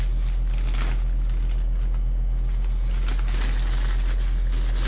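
Clear plastic bag crinkling in bursts as a radio battery pack is worked out of it by hand, over a steady low hum.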